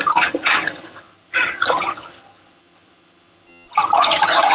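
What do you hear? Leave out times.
A hand sloshing and splashing water in a metal basin, in two short bouts.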